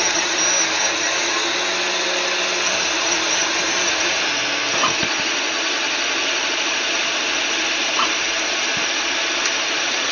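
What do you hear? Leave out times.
Proforge 3D printer running a print: a steady hiss of its cooling fans under the whine of the stepper motors, which shifts in pitch as the head moves. A few faint ticks come in.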